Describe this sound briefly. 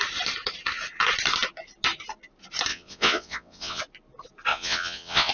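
A sheet of origami paper crinkling and rustling in the hands as it is folded, creased and shaped, in irregular bursts of crisp crackles with short pauses between them.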